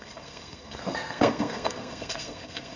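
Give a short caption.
Sauce-coated chicken wings being tossed in a stainless steel mixing bowl: irregular wet, sticky crackling and squelching, broken by a few sharp knocks of the metal bowl.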